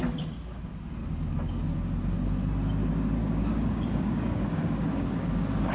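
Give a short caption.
JCB backhoe loader's diesel engine running as the machine drives slowly over a dirt road, its note shifting up and down.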